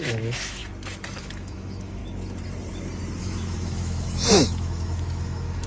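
A steady low hum that grows slowly louder. About two-thirds of the way through, a single short sound sweeps sharply down in pitch and is the loudest thing heard.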